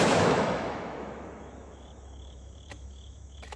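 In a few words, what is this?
rifle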